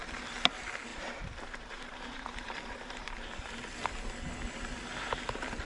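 Mountain bike rolling over a rough dirt trail: tyre noise on the ground, with scattered sharp clicks and rattles from the bike and a low rumble.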